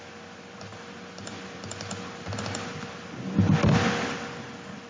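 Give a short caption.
Scattered clicks of a computer mouse and keyboard.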